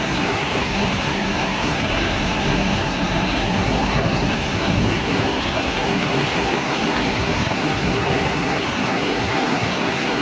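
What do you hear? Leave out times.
Heavy rain pouring down in a steady hiss, with traffic driving through floodwater on the road: engines running and tyres splashing through the water.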